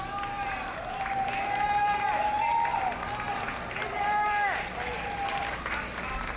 Walking through the site in protest, People and students occupied the Legislature
Binaural recordings
Zhongzheng District, Taipei City, Taiwan, 19 March 2014, 22:23